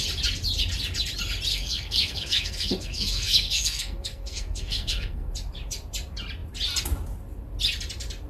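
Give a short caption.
Eurasian tree sparrows chirping: scattered chirps.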